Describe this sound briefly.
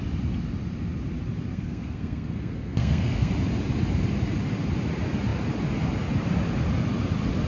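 Ocean surf breaking on a sandy beach, heard through heavy wind rumble on the microphone.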